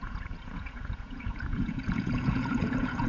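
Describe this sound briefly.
Scuba divers' regulators underwater.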